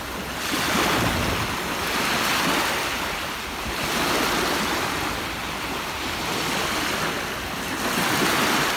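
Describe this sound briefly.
Small Black Sea waves breaking and washing up a sand-and-pebble beach.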